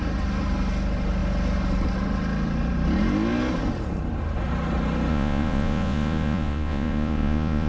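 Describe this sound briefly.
Polaris Scrambler 1000 quad's twin-cylinder engine running under throttle as it drives through deep water, with water splashing off the front. The engine pitch rises and falls with the throttle.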